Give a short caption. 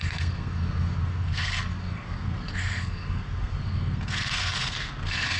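Hunia 1567 RC wheel loader's small electric motors whining through plastic gearboxes as it drives and works its bucket arm. The motors start and stop in about a dozen short bursts.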